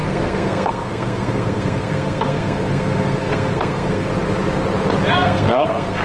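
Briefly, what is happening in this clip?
Tennis ball struck back and forth by rackets in a rally.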